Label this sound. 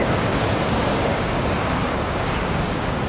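waves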